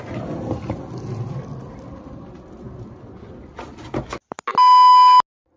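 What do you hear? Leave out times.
Skateboard wheels rumbling over rough concrete.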